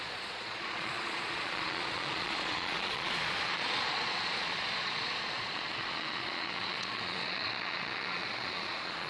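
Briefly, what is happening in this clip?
Town traffic on a wet road: a single-deck bus's engine pulling away across a roundabout, with cars passing and a steady hiss of tyres on the wet surface.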